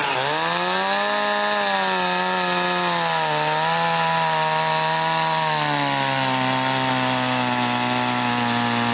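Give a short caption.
Vintage two-man chainsaw running under load as it cuts through a thick log, its engine note continuous.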